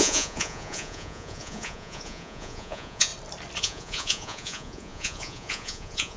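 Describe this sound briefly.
Close-up eating sounds of a person eating black-bean-sauce noodles.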